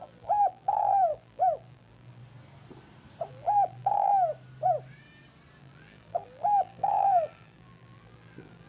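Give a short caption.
Spotted dove (derkuku/tekukur) cooing.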